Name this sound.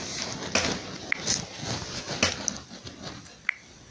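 phone handling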